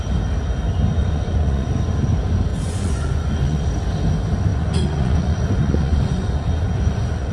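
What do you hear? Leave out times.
Passenger coaches of a passing express train rolling by close alongside: a steady, loud rumble and rattle of wheels on rail.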